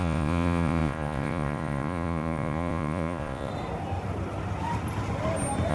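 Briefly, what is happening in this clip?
Street traffic: a car and motorcycles passing close by, their engines running over a steady hum of the street.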